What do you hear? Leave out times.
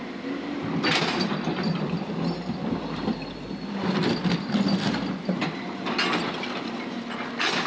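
JCB tracked excavator's diesel engine running steadily while its steel bucket digs into broken concrete and rock rubble, with several separate bursts of scraping, grinding and clinking of stone against metal.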